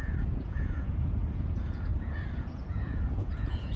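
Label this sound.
bird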